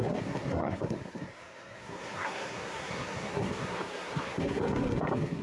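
Wind buffeting the microphone over ocean surf, the rumble rising and falling in gusts.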